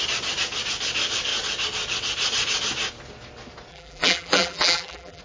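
Quick back-and-forth hand sanding with 180-grit sandpaper over putty-filled seams on a plastic scale model, about five strokes a second. It stops about two and a half seconds in and is followed a second later by three short, sharp knocks.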